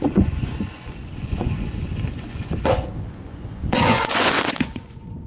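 Fireworks going off inside a metal trash can: a few small pops, and a short burst about two and a half seconds in. About three and a half seconds in comes a sharp bang that blasts the lid off, followed by nearly a second of hissing crackle, then another short pop near the end.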